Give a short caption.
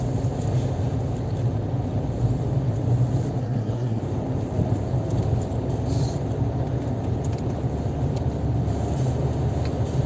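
Steady engine and road noise heard from inside a car's cabin as it drives.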